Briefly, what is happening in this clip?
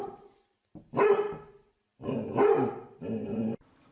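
Dog barking at a cat in four loud bouts, with short gaps between them.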